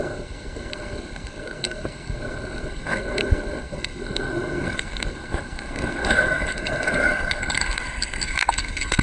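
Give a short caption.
Underwater sound heard through a waterproof camera.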